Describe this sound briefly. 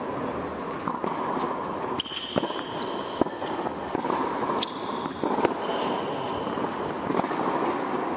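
Tennis rally.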